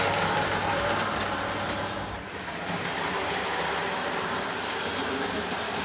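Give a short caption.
Postwar Lionel O gauge train running on three-rail tinplate track.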